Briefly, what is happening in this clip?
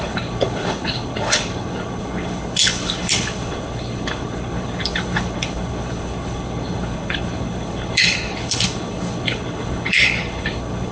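Snow crab leg shells being snapped and cracked apart by hand: about ten sharp, separate cracks spread over the clip.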